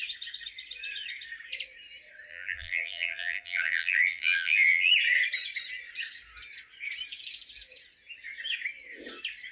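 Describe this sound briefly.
Songbirds chirping and singing all through.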